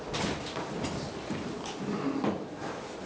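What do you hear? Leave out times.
Indistinct murmur of voices in a hall.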